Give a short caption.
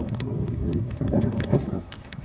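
Wind buffeting the camera microphone on an exposed hilltop.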